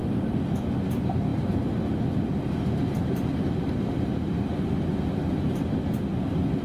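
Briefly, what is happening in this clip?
Berlin S-Bahn electric train running along the track, heard from the driver's cab: a steady rumble of wheels and running gear with occasional clicks.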